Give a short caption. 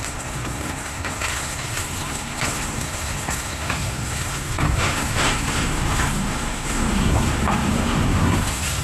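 Rice and mixed vegetables frying in a non-stick pan: a steady sizzle.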